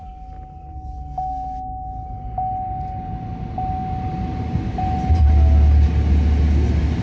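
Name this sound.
car engine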